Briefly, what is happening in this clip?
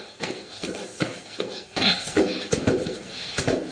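A wooden pestle pounding boiled yam in a wooden mortar: a faint, steady run of dull thuds at an even pace, the stroke of making pounded yam.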